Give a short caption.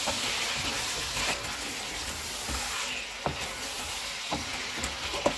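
Chicken pieces and ginger-garlic paste sizzling in hot oil in a wok on a medium flame, stirred with a wooden spatula that knocks and scrapes against the pan now and then.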